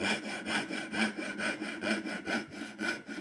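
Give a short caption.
Hand saw cutting a dovetail tail into a mahogany board held in a vise, in quick, even back-and-forth strokes.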